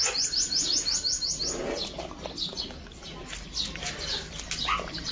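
A bird trilling: a quick run of about a dozen short rising high chirps, about six a second, lasting roughly two seconds. After it come only faint small clicks and rustles.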